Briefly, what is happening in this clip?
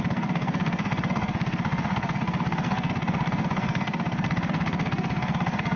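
A Sumo Rato 15 hp SE single-cylinder four-stroke gasoline engine, a racing boat engine, runs steadily and loudly at a constant speed throughout, close to the microphone.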